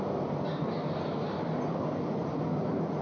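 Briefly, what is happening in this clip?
Large-scale model train running along its track: a steady rumble.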